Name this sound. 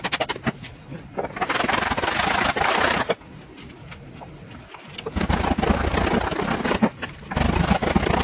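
mallet on glove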